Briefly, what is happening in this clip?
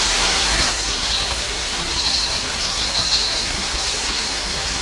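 Outdoor riverside ambience: a steady hiss with a low rumble underneath.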